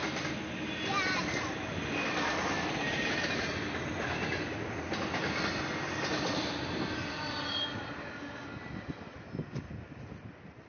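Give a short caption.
Double-stack intermodal freight train's well cars rolling past at speed, steel wheels clattering over the rail joints.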